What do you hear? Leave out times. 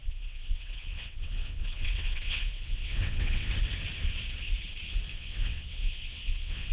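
Skis sliding and scraping over snow, a continuous hiss that swells and eases with the turns, with wind buffeting the body-worn camera's microphone as a low rumble.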